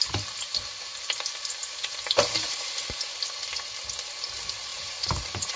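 Chopped garlic and onion sizzling in hot olive oil in a stainless steel pot: a steady frying hiss with scattered crackles and pops, one louder pop a little under halfway through.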